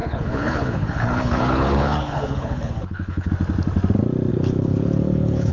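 Motorcycle engines running and being revved ahead of a burnout. The pitch rises and falls in the first half, then holds steady and louder from about three and a half seconds in.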